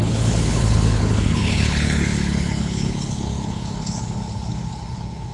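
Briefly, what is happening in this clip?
Motor vehicles driving past.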